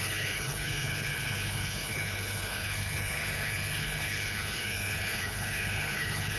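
Cordless electric hair clipper running steadily as it trims hair at the side of a man's head, a constant even hum.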